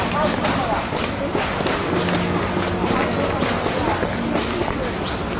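Indistinct voices and chatter of people nearby, with scattered light clicks and a single sharp knock about four and a half seconds in.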